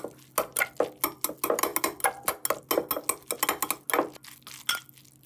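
A metal fork clinking and scraping rapidly against a glass bowl as instant stir-fried noodles are tossed with their seasoning sauce. The clinks come several a second and thin out near the end.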